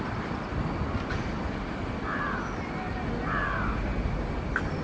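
A crow caws twice, about two and three and a half seconds in, over the steady low rumble of a passenger train's coaches running away along the rails. There is a single sharp click near the end.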